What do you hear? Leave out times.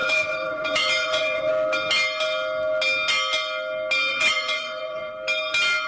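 The bells of a small village church, hung in an open brick bell gable, ringing in quick repeated strokes over a steady hum.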